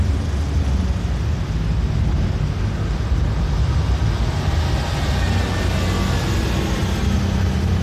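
Road traffic: a steady low rumble from car engines running close by, swelling for a few seconds about halfway through.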